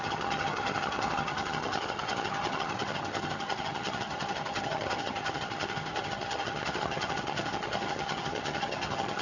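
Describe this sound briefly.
Loud running noise of a miniature steam locomotive, heard close up from on board, with a fast, dense rattle.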